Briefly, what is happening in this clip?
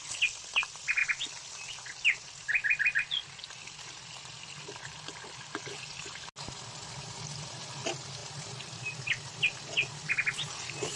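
Chicken pieces sizzling steadily in hot oil in a pan.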